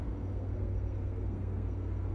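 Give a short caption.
Inside the cab of a Daihatsu Gran Max van cruising on a highway: a steady low drone of engine and road noise, with no change in speed or gear.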